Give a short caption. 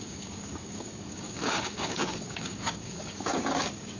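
Clear plastic cap case and foil bubble wrap being handled: scattered light crinkles, taps and rustles.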